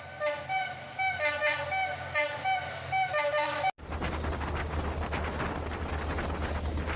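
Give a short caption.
A diesel-hauled passenger train running at close range: a loud steady low engine hum under rolling wheel and carriage noise.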